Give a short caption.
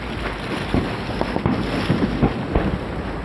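Aerial fireworks shells bursting over the ocean.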